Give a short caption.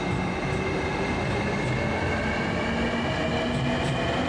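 JR East E653 series electric train accelerating away from an underground platform: the inverter-driven traction motors give a whine in several tones that rise steadily in pitch as it gains speed, over a rolling rumble.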